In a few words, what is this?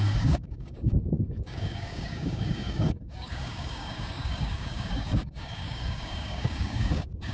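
power drill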